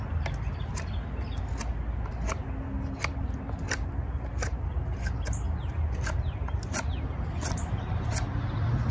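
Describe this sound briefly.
Fixed-blade knife whittling a wooden stick: a long run of short, sharp shaving and scraping cuts as bark and wood are carved off. Birds chirp briefly now and then over a steady low background rumble.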